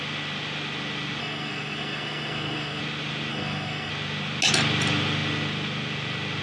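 One sharp click with a couple of quick smaller clicks after it, about two-thirds of the way through, over a steady low hum.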